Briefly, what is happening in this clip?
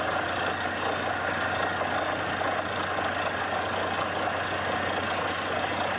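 Borewell drilling rig at work, drilling into the ground.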